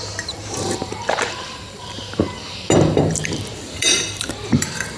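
Water being swallowed in gulps from a glass mug, then a short sound from the throat about three seconds in. About four seconds in there is a sharp, ringing clink of glass or cutlery on a ceramic plate, followed by a few lighter clicks.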